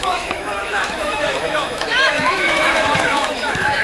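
Several high children's voices shouting and calling at once, overlapping, busiest in the second half.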